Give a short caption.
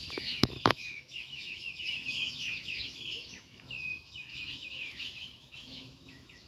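Many small birds chirping and twittering continuously in a dense chorus.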